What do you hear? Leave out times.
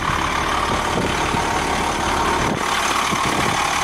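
Rear-mounted diesel engine of a Blue Bird TC2000 school bus idling steadily.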